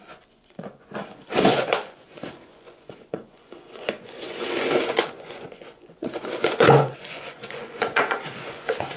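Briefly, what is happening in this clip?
A folding knife slitting packing tape on a cardboard shipping box, with the tape tearing and the cardboard flaps scraping and rustling open in scattered bursts.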